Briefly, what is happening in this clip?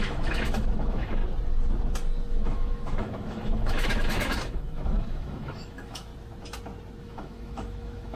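Hybrid MAN Lion's City city bus running, with low rumble and scattered rattles and clicks, and two short hisses.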